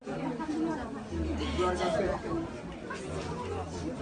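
Several people talking at once in a crowded room, with no other sound standing out. The sound drops out completely for a moment just after the start.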